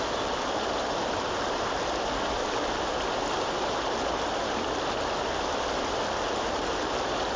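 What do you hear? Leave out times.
Steady, unbroken rush of a river's choppy, flowing water.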